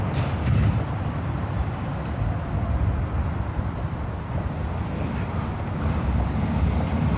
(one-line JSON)
{"title": "Behind the Waitrose carpark, just off London Road, Headington, Oxford, UK - Near London Road, listeing", "date": "2014-03-21 17:05:00", "description": "I am exploring the sounds of my commute. After I park at Barton, I walk down the very busy and noisy London road. This moment when I turn off that main road and start heading for the quiet backstreets is the first part of the journey where you can find details; you can hear individual footsteps, the sounds of birds, the sounds of someone working at the back of the supermarket. Yes, you can also hear the deep bass rumble of London Road, but it's interesting to find so much detail and variety even so close to that very noisy road. The wind was extremely strong on this day, sorry for the bass of the recordings, those Naiant X-X omnis don't do so well on a really breezy day...", "latitude": "51.76", "longitude": "-1.21", "altitude": "107", "timezone": "Europe/London"}